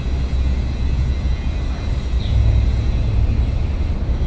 Qianjia Rd., East Dist., Hsinchu City - Factories and highways
Factories and highways sound, Traffic sound, Binaural recordings, Sony PCM D100+ Soundman OKM II
Hsinchu City, Taiwan, 12 September 2017